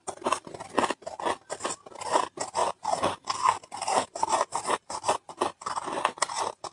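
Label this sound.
ice chewing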